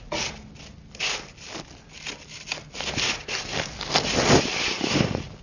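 Close, irregular rustling and crinkling handling noises, louder for a moment about four seconds in.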